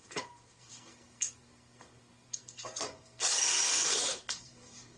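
18-volt cordless drill driving a screw into the blower's cover: one burst of the drill motor spinning for about a second, more than halfway in, after a few light clicks of the bit and screw being set.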